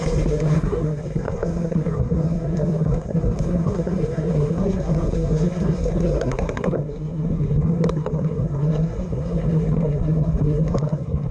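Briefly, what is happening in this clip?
Small motorbike engine running at a steady pace on a rough dirt trail, with a few sharp knocks and rattles from the bumps.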